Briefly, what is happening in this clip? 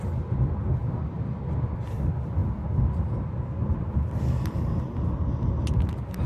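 Road noise inside a moving car's cabin: a steady low rumble from the tyres and engine while driving.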